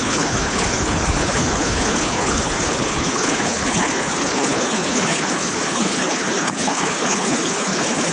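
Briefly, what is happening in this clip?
Water rushing steadily over and below a concrete spillway, with shallow fast flow churning across the apron.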